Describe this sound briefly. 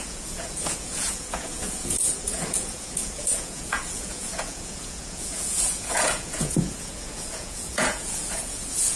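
Scissors snipping and working on thin wires, with small handling clicks.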